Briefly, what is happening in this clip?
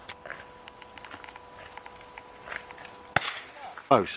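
Distant shotgun reports from other guns along the line: scattered faint cracks.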